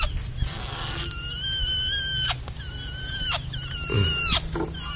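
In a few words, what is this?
shrike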